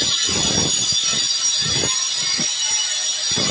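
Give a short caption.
Electric angle grinder with a cutting disc working along the joints of ceramic wall tiles to cut them out. After a moment it runs free with a steady high whine.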